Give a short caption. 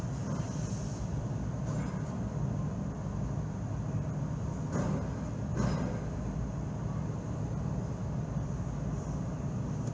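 Steady low engine rumble heard from inside a car waiting on a ferry's vehicle deck.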